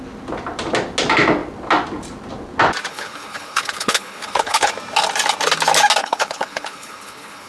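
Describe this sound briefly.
Household handling noises: a scatter of short knocks, clicks and clatters as objects are moved and set down on a wooden TV stand.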